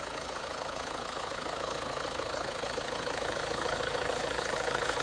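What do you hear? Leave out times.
Kia Sorento's four-cylinder CRDi common-rail turbodiesel idling steadily with the hood open.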